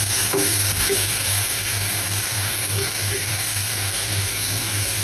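Onion and tomato masala sizzling steadily in oil in a frying pan, cooked down to the point where the oil separates. Two short knocks come about half a second and a second in.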